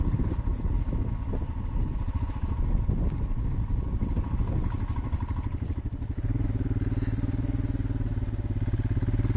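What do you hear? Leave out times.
Motorcycle engine running steadily while riding along, heard from the rider's own bike with wind on the microphone.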